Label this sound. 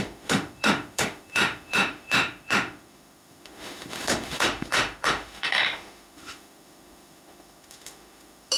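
hammer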